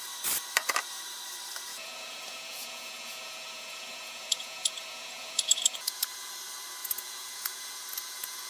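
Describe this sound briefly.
Scattered light clicks, taps and scrapes of small metal carburetor parts being handled: the float bowl of a snowmobile carburetor fitted back onto the body and its screws turned with a screwdriver.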